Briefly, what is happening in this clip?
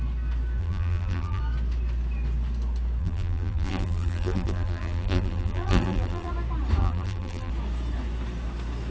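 A JR West 223 series electric train running, heard from on board: a steady low rumble.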